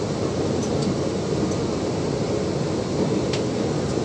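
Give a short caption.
Steady cabin noise of an electric commuter train (KRL) rolling along the track, with a few faint clicks.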